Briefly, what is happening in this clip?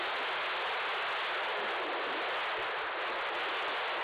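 Airflow rushing over the onboard camera's microphone on a radio-controlled glider in flight.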